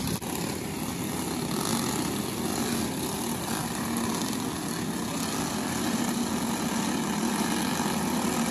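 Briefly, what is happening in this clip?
Racing kart engines running hard as several flat karts race on the track, a continuous buzzing drone that swells and eases as they pass.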